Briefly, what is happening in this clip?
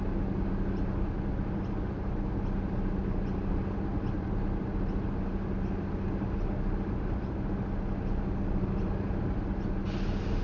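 Semi-trailer truck's diesel engine idling steadily.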